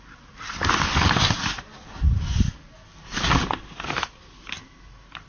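Brown paper courier bag crinkling and rustling in several bursts as it is handled and moved, with a dull bump about two seconds in.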